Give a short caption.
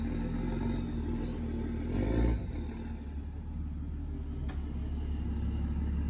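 Lifted pickup truck's engine running as it pulls slowly along the street.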